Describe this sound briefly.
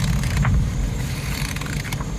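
Passing traffic on a wet road.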